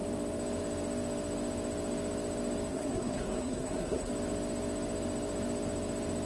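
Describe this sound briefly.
Steady background hum with a faint hiss, unchanging throughout, with no distinct sound events.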